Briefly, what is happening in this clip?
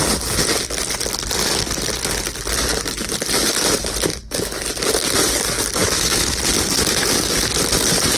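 Clear plastic wrapping crinkling and rustling as a doll is handled and unwrapped.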